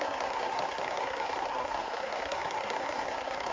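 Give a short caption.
An engine idling steadily, an unchanging drone with no rise or fall in speed.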